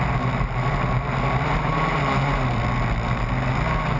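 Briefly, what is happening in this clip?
Engine of a radio-controlled racing catamaran running at speed, heard from a camera on its deck, over the steady hiss of water and spray off the hull.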